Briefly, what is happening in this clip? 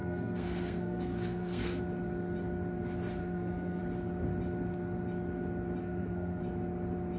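MAN city bus heard from inside: a steady hum with several fixed tones that holds unchanged throughout, with a few faint clicks and knocks.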